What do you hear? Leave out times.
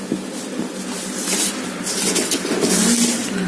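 Pencil writing on paper.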